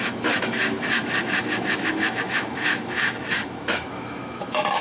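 A small soft-bristle brush, slightly damp, scrubs stuck-on dirt from the paper cone of an old Westinghouse H-196 television speaker in quick strokes, about five a second. The strokes stop after about three and a half seconds, and a brief louder clatter of handling follows near the end.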